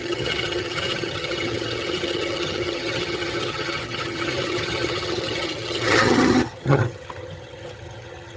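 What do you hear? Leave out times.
Wood lathe running with a segmented bowl blank spinning on it, and a drill bit in the tailstock chuck boring into the blank's centre for part of the time. The sound stops and starts several times.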